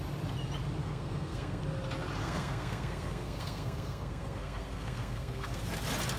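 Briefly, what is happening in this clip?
Heavy diesel engine running steadily.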